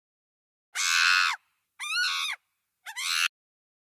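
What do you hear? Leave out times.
Monkey calls: a run of high-pitched squeals and short chattering chirps in bursts.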